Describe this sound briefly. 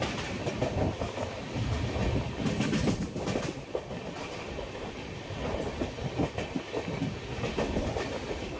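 Express passenger train running at speed, a steady rumble with wheels clattering over the rail joints in irregular clusters.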